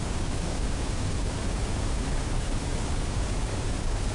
Sollefteå, Sverige - Birds at dawn
On the World Listening Day of 2012 - 18th july 2012. From a soundwalk in Sollefteå, Sweden. Birds at dawn in Sollefteå. WLD